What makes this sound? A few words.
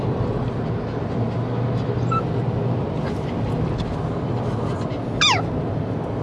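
car interior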